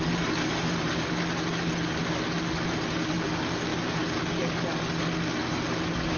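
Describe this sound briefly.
A steady machine hum over a constant noisy background, unchanging in pitch and level.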